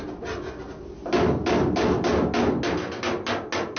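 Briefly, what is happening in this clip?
Hammer and dolly striking the steel roof panel of a 1932 Ford five-window coupe, knocking a cut and tacked roof-chop seam back into line. A few separate blows come first.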